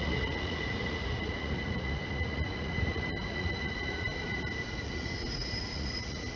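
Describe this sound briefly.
Electric multiple-unit passenger train pulling into a station platform and slowing, with a steady high squeal as it brakes over the running rumble.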